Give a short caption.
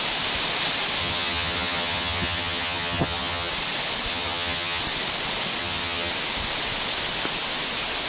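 Waterfall rushing in a steady, even roar of falling water.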